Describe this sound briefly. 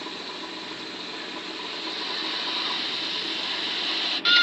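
Steady mechanical hum of an idling vehicle engine.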